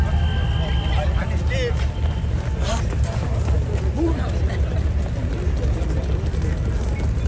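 Indistinct chatter from a crowd of people walking past, over a steady low rumble, with a brief chirp about one and a half seconds in and a sharp click a second later.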